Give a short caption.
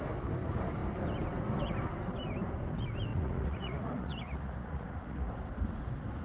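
Twin-engine business jet climbing away after takeoff, its engine noise steady and slowly fading as it recedes.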